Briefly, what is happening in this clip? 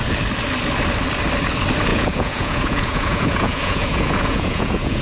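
Wind rushing over an action camera's microphone during a fast mountain-bike descent, mixed with the rumble of the tyres rolling over a dirt track.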